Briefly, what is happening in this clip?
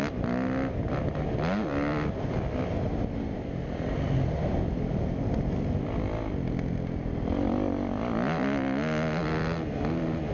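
Motocross bike's engine heard close up from onboard, revving up and dropping back again and again as the rider accelerates through the gears and backs off.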